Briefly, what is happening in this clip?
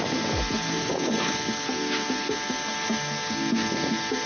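Pressure washer wand spraying water onto a carpeted floor mat, rinsing out the cleaning foam.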